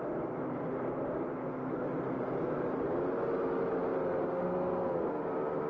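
Several racing motorcycle engines running together on the starting grid. Their pitch is held steady, rises about halfway through and falls again near the end.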